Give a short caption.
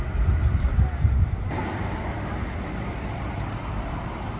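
City street traffic noise with low rumble and wind on the microphone in the first part.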